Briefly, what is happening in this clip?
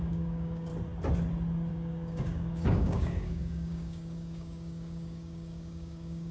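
BYD rear-loader garbage truck's hydraulic bin lifter humming steadily.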